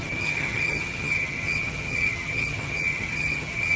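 A cricket chirping faintly and steadily, short single-pitch chirps repeating about two or three times a second.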